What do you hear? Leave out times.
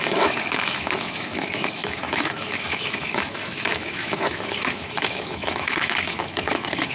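Motorised rolling ball toys with plush weasels attached, running inside a plastic laundry basket: a steady rattling whir from the balls, with frequent irregular clacks and knocks as they bump into the basket walls and each other.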